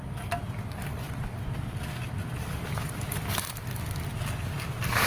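Digging in soil and leaf litter with a metal bar: scattered scrapes and knocks, and one loud short scrape or crunch about five seconds in, over a low steady rumble.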